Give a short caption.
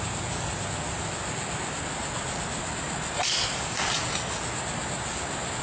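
A golf club swung down through pine straw and striking the ball in a punch-out shot.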